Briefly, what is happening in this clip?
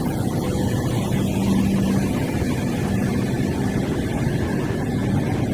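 Hong Kong MTR Light Rail car running slowly past at close range on the terminus turning track: a steady low rumble with a hum that swells and fades.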